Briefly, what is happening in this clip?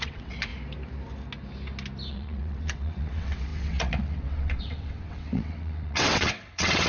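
Pneumatic impact wrench with a 17 mm socket hammering at a front-wheel bolt: a short burst.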